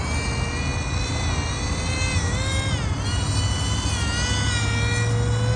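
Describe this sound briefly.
Small brushless electric motor and propeller of an RC paramotor (DX2205 2300KV) whining in flight, its pitch rising and falling over and over.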